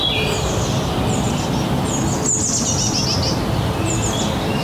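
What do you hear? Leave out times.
Wild songbirds singing.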